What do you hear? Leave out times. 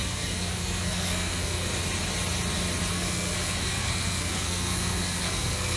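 Steady low hum of running machinery with a thin constant high whine, broken by a few sharp metallic knocks from work on the pump housing.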